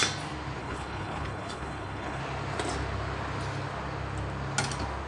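A kitchen knife tapping on a wooden chopping board while slicing green beans: one sharp tap just after the start and two lighter taps near the end, over a steady low rumble.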